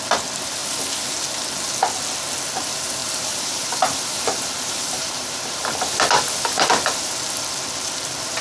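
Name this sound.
frying food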